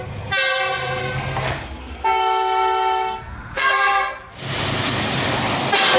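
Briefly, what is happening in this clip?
Pakistan Railways GE diesel locomotive air horns sounding in a run of about five separate blasts, each a steady multi-tone chord, the chords differing from blast to blast, over the low rumble of the locomotives and the rails.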